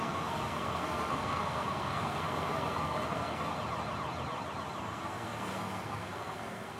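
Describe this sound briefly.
Street traffic noise from the road below.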